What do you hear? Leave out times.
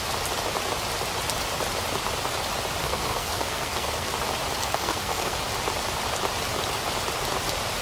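Steady rain falling: a soft, even hiss with faint scattered drop ticks.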